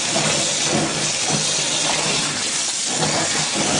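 Kitchen tap running steadily into a ceramic sink onto wet, freshly dyed ripstop nylon as it is rinsed by hand to wash out the last of the dye.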